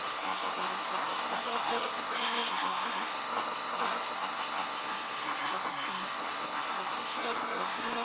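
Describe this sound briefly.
Steady outdoor hiss with faint, short bird calls repeating through it, low and soft, plus a few brief high chirps.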